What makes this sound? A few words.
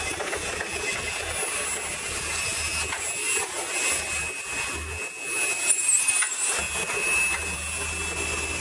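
car polisher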